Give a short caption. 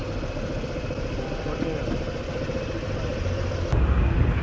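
Street traffic: a steady hum of motor vehicles.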